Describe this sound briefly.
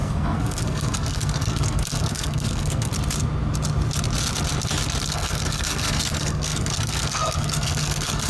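Paper and plastic bags rustling and crinkling as they are handled and folded, over a steady low hum.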